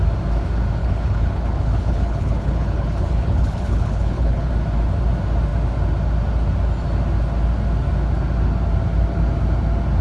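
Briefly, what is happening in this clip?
Mercedes-Benz O405G Hispano Habit articulated bus driving, heard from inside the passenger cabin.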